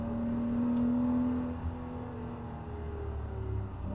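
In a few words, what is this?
car engine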